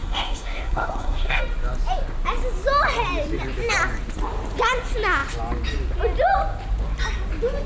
walk over the place at the set up of the annual fall kermess in the center of the city
soundmap nrw - social ambiences and topographic field recordings